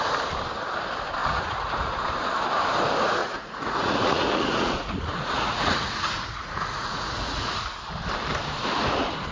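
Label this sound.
skis on snow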